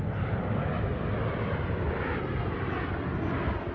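Formation of Canadian Forces Snowbirds CT-114 Tutor jets, each with a single turbojet, flying overhead: a steady jet engine noise with no breaks.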